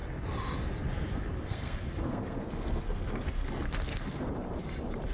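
Wind buffeting the camera microphone over the rumble and rattle of a mountain bike rolling at speed. It turns rougher and choppier partway through as the bike leaves the tarmac for a rocky dirt trail.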